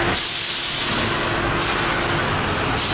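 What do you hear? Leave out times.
Street traffic at a bus rotary, with buses and cars running, broken by several short air hisses from bus air brakes.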